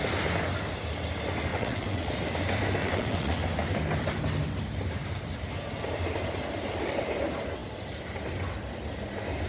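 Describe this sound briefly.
Double-stack container freight train's well cars rolling past close by: a steady loud rumble with the rhythmic clickety-clack of wheels over rail joints.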